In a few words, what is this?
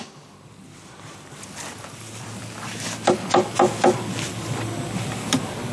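hammer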